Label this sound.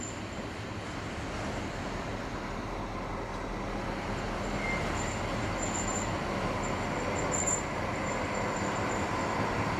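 diesel locomotive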